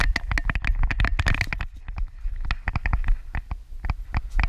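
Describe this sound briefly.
Handling noise from a GoPro strapped to a dog's harness as the dog moves: rapid clicks and knocks of the camera and mount jostling, over a low rumble of fur and straps rubbing on the housing.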